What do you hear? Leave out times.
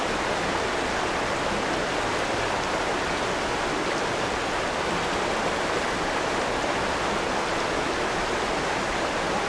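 Shallow mountain stream rushing over rocks and riffles in a steady, even hiss of flowing water.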